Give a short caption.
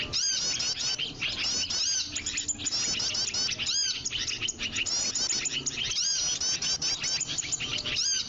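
Small-bird lure recording: many small songbirds chirping and twittering over one another in a dense, unbroken stream of quick high chirps. The sound is played to draw small birds in.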